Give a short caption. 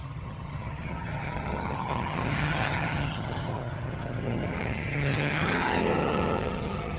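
Road traffic.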